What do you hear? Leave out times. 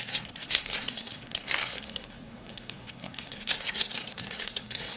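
Black V-Cube 5 (5x5x5 puzzle cube) being turned by hand at a slow, steady pace: a continuous run of plastic clicks and clacks as its layers turn, coming in uneven clusters.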